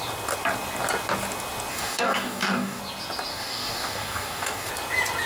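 Hand tools clinking and knocking against the engine as the fuel line is worked off: a few light clicks, then two louder clanks about two and two and a half seconds in.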